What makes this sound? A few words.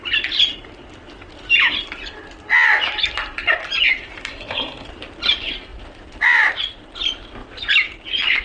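crow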